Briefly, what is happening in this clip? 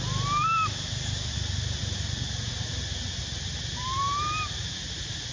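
Infant long-tailed macaque crying.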